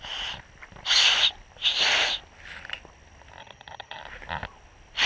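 Acorn-cap whistle being blown between the thumbs, about four short breathy blows, three in the first two and a half seconds and one near the end. Only rushing air is heard, with no clear whistle tone: the blows are failing to make the cap whistle.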